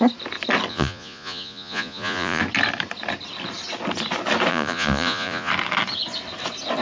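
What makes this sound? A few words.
puppy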